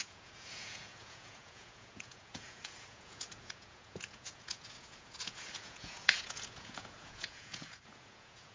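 Hands handling a plastic bread-cutter mould and a sandwich on a table: a soft rustle near the start, then scattered light clicks and taps, the sharpest about five and a half seconds in.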